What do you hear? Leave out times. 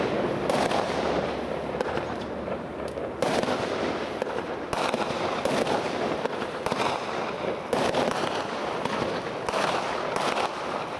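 Fireworks going off in a dense, continuous barrage of closely spaced bangs and crackle, with no real pause.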